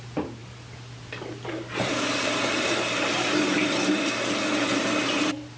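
Bathroom sink tap running, with vitamin E capsules held under the stream. The water comes on about two seconds in, runs evenly for about three and a half seconds, then cuts off sharply near the end, after a couple of light clicks at the counter.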